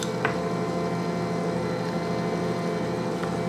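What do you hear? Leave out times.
Ankarsrum Assistent stand mixer running steadily, its motor humming as the roller works bread dough in the turning bowl.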